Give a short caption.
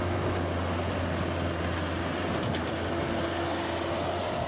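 Case 95XT skid steer's four-cylinder diesel engine running steadily while the machine is driven and its loader arms are worked.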